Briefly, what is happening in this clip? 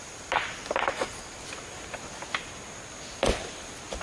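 Forest ambience.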